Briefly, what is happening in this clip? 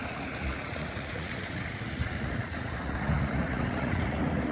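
Fire engine driving past on an emergency run, its engine and tyres giving a steady road rumble.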